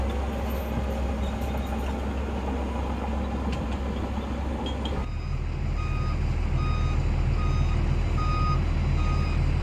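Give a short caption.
Heavy diesel earthmoving machinery running steadily.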